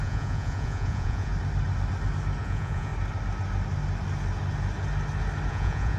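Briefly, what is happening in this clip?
Heavy diesel engines of semi trucks running at low speed as they drive slowly past, a deep pulsing rumble.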